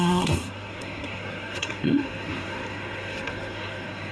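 Desoldering gun's built-in vacuum pump buzzing loudly for a moment, sucking molten solder through the hot tip, then cutting off sharply about half a second in. A few small clicks and handling knocks follow.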